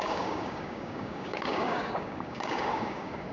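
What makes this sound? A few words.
tennis rally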